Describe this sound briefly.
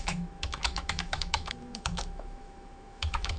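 Typing on a computer keyboard: quick runs of keystrokes.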